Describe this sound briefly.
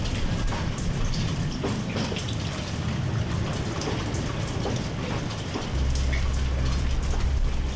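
Rain falling steadily, with separate drops heard hitting a surface.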